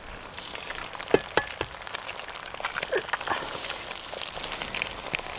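Food sizzling in a frying pan over a camp stove, a steady hiss, with two sharp clicks of a utensil about a second in.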